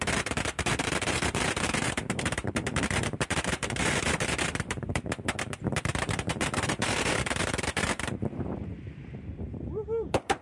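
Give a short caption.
A long string of firecrackers hung from a pole over the water, crackling in a loud, rapid, unbroken volley.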